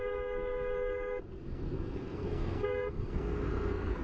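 Vehicle horn honking in traffic: one steady two-pitch blast of about a second and a half, then a short second toot about three seconds in. Underneath is constant road and wind rush from riding.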